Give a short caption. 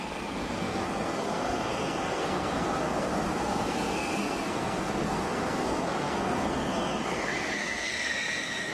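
Several go-karts running on an indoor track, their engines making a steady dense drone. High-pitched squeals of tyres sliding through the turns cut in several times.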